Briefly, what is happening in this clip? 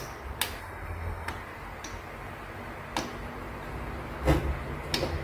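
Scattered small clicks and taps, about eight at irregular intervals, from a hand handling parts and wiring inside an opened plastic bread-maker casing.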